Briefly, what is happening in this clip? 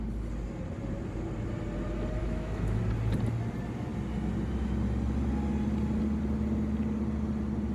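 City bus under way: engine and drivetrain noise over road rumble.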